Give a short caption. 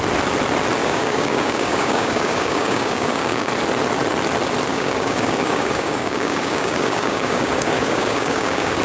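Heavy rain falling steadily on an umbrella held overhead and on the wet paved lane around it, an even hiss with no letup.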